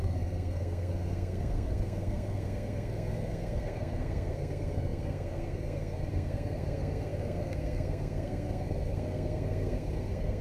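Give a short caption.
Honda NC700X motorcycle's 670 cc parallel-twin engine under way.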